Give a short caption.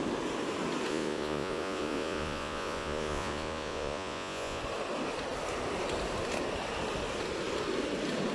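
Steady rushing of a fast-flowing river current, with some wind on the microphone.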